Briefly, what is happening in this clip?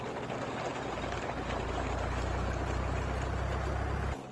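Heavy truck engine running steadily.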